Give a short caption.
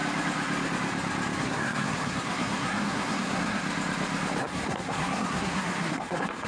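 2001 Yamaha YZF-R6 inline-four engine running through an aftermarket exhaust, mostly at a steady idle.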